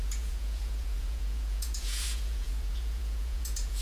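Computer mouse buttons clicking: a single click, then two quick press-and-release pairs, with a brief soft rush of noise between them, over a steady low hum.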